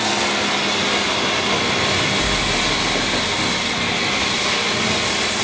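Ryobi 1.2 GPM electric pressure washer running steadily, with the hiss of a foam cannon fitted with a 1.1 mm orifice spraying thick foam.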